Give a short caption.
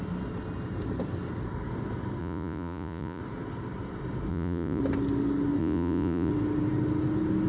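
Car engine and road rumble heard from inside the cabin as the car moves along.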